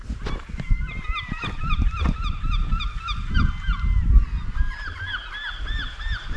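Gulls calling over the sea cliffs: runs of short repeated calls, about three a second, with several birds overlapping. The calls start about half a second in, and a second run comes near the end, over a low rumble.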